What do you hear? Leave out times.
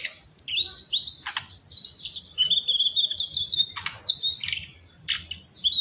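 Male mugimaki flycatcher singing nonstop: a rapid, almost unbroken stream of high chirps, twitters and trills, pausing only briefly a couple of times.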